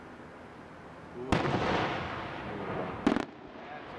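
Aerial firework shells bursting: a sharp loud bang about one and a half seconds in that trails off in a long echo, then a second, sharper double crack a little after three seconds that cuts off suddenly.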